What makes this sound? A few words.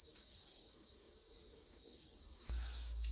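crickets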